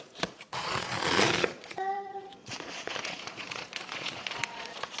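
Scissors snipping and slicing through the tape on a cardboard shipping box, then the cardboard flaps pulled open and paper packing crinkling and rustling.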